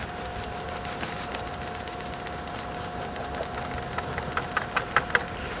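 A steady engine-like mechanical hum with a thin steady tone over it, and a few light clicks near the end.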